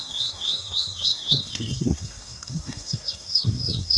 Nuestra Señora de la Asunción, Valencia, España - Pantano
Pájaros, naturaleza y gente pasando por un pantano.